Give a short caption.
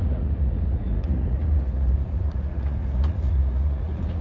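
Steady low rumble of a CP Intercidades passenger train running at speed, heard inside the coach, with faint scattered clicks and rattles over it.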